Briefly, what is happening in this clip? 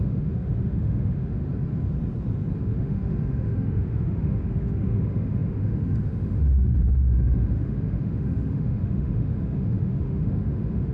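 Steady low cabin noise of an Airbus A380 airliner in descent, the airflow and engine sound heard from a window seat, with a faint steady high hum.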